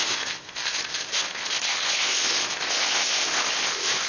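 Plastic wrapping crinkling and rustling as it is handled and pulled open, a dense crackle that dips briefly just under a second in and is loudest in the second half.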